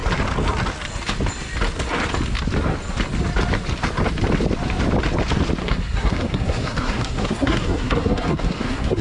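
Downhill mountain bike rattling over rough trail, a dense irregular run of knocks and clatter, over a steady deep rumble of wind on the microphone.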